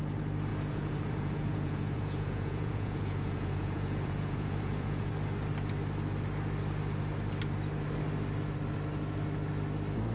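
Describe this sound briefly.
Cessna 172's diesel aircraft engine running steadily at low speed.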